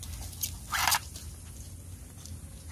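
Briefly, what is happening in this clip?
A plant stalk gripped and snapped by a gloved hand while foraging vegetables.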